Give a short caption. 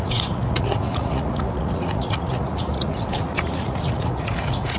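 Biting into and chewing raw yellow bell pepper: scattered crisp crunches and wet mouth clicks, with a steady low hum underneath.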